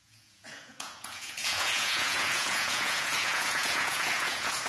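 Audience applauding: a few scattered claps about half a second in, swelling into full, steady clapping that tails off near the end.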